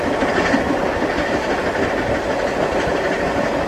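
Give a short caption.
Steam-hauled excursion train of Canadian Pacific 4-6-2 No. 1201 running steadily, its wheels clattering over the rails in a continuous rumble.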